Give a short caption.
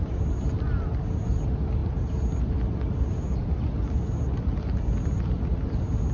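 Steady low rumble of city traffic.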